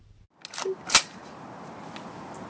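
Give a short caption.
Gunfire and a blast: a small crack.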